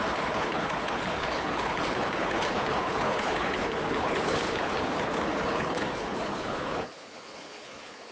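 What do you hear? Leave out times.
Large-scale (G gauge) model train coaches rolling past on garden track: a dense rushing noise with many quick clicks from the wheels on the rails.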